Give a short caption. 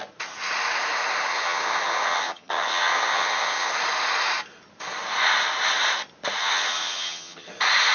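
Airbrush spraying ocean grey acrylic paint.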